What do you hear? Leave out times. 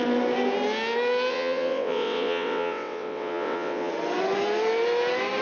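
Superbike racing motorcycle engines at high revs, the pitch climbing through the gears with sudden steps at each shift and falling away as the bikes brake, one after another, for the whole stretch.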